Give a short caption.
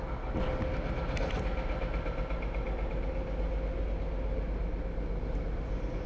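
Steady low rumble with a sustained hum, typical of a large vehicle such as a passing train.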